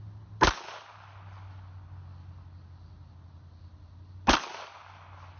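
Two handgun shots about four seconds apart, each a sharp crack with a short echo trailing off.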